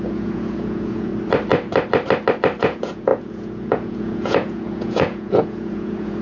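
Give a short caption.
Kitchen knife chopping on a cutting board.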